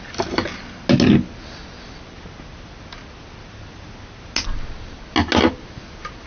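Hand-handling noises from tying a fishing snap onto monofilament line, then scissors trimming the knot's tag end. There is a loud handling knock about a second in, a sharp snip about four and a half seconds in, and two more knocks just after it.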